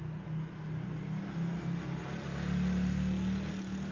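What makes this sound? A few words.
motor vehicle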